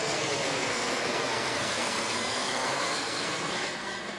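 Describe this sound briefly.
Embraer ERJ 170 jet on final approach with its gear down, its two GE CF34 turbofans passing low overhead.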